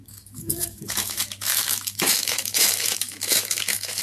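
Irregular crinkling and rustling handling noise, starting quietly and growing dense and crackly about one and a half seconds in.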